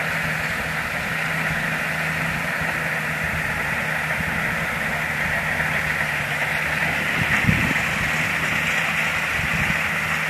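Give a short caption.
Kubota DC60 combine harvester's diesel engine running steadily as the machine cuts rice: a constant low hum with a steady high-pitched whine over it.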